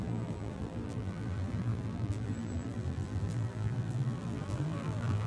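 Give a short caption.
Road traffic: car engines running and passing in a steady low rumble.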